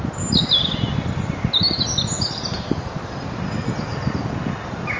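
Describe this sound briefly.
Birds chirping and calling again and again over a steady background rumble of outdoor noise.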